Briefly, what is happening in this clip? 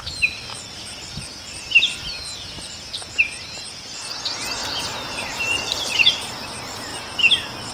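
Forest ambience: small birds chirping in short, scattered calls over a steady background hiss.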